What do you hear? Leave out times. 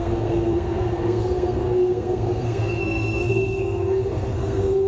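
BNSF covered hopper grain cars rolling past on steel rails, a loud, steady rumble.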